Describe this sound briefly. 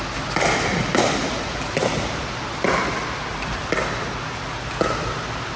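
Pickleball rally.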